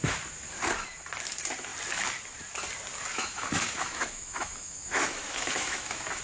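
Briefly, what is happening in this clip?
A long-handled harvesting sickle cutting and scraping at an oil palm's frond stems high in the crown, giving irregular sharp cracks and rustles.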